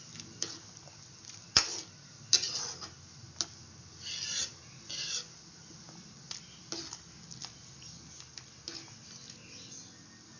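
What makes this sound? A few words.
stirring pan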